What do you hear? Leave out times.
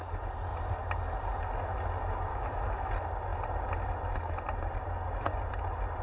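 Bicycle riding noise picked up by a handlebar-mounted camera: a steady low rumble of wind and tyres rolling on a concrete path, with frequent small knocks and clicks from bumps in the surface.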